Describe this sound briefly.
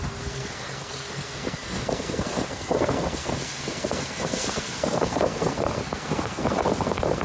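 Outboard motor running at speed, with wind buffeting the microphone and the hull knocking over the chop.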